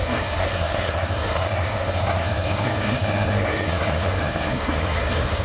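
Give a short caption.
Amtrak diesel passenger trains, hauled by GE Genesis locomotives, passing close by one after another. There is a low diesel engine hum and rushing wheel-on-rail noise with some clickety-clack.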